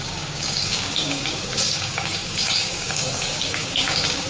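Hot oil sizzling in a kadai as green chillies fry, a steady hiss with scattered pops and crackles.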